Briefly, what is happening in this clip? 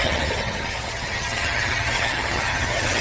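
Indian Railways LHB express coaches passing at about 130 km/h: a loud, continuous rumble of steel wheels on rail with a rushing hiss of air.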